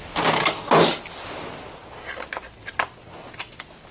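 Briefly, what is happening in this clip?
Hand-work on a plastic cover on a workbench.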